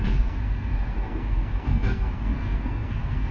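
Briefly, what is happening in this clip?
A passenger railway carriage running along the track, heard from the rear end of the last coach.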